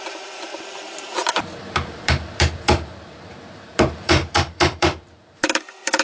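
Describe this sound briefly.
Wooden mallet tapping a carving chisel into a pallet board to cut an outline.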